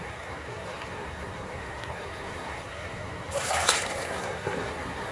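Steady rushing of a flowing river, with a brief hissing burst about three and a half seconds in.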